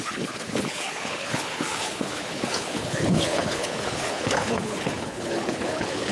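A steady outdoor hiss with scattered light knocks and faint voices in the background.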